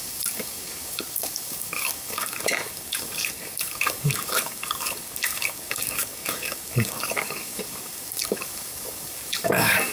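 Close-up chewing of breaded chicken nuggets: soft, irregular crunches and mouth clicks, with a short louder burst of noise about nine seconds in and another near the end.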